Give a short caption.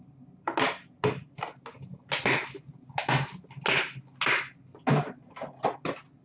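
Hands opening and handling a metal trading-card tin and the cards and packaging inside.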